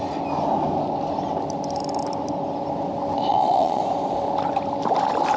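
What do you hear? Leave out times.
A hooked fish, taken for a trevally, splashing and thrashing at the water's surface beside a kayak as it is led to the landing net.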